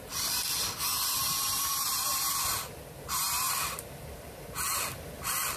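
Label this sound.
RC excavator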